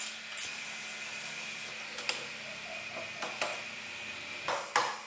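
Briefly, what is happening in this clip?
Hammer blows on motorcycle parts in short runs of taps.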